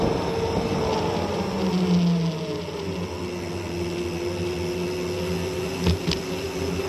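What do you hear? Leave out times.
Mountain bike rolling on asphalt: a steady hum from the knobby tyres and rushing wind on the camera.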